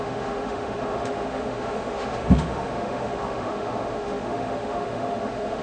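Steady mechanical hum with a hiss underneath, and a single low thump about two and a half seconds in.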